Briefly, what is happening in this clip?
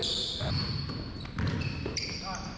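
A basketball bouncing on a hardwood gym floor at an irregular pace, with short high sneaker squeaks and players' indistinct shouts, all echoing in a large gym.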